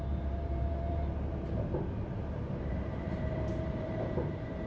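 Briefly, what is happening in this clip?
Utsunomiya Light Rail HU300 low-floor tram running between stops, heard from inside the front of the car.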